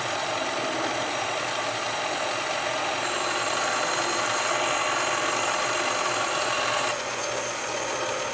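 Small benchtop metal lathe running, its cutting tool turning a shallow clamp groove into spinning aluminum tubing: a steady whir with several steady whining tones. The sound shifts slightly about six and a half seconds in.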